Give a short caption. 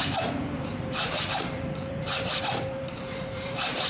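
A sickle's steel blade being filed by hand.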